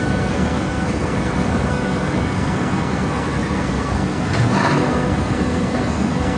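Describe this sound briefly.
Automatic hydraulic baler running with a steady hum of motor and pump carrying several held tones.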